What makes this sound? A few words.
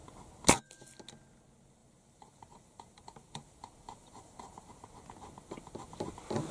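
rifle shot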